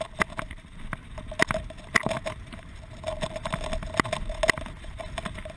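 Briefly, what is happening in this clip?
Mountain bike rattling and knocking over a bumpy grass-and-dirt trail on a fast descent.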